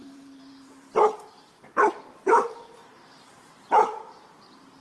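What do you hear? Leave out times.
A dog barking in short, sharp barks at irregular intervals, about eighteen times, over the faint, steady hum of an automatic manure scraper robot's motor, which drops out now and then.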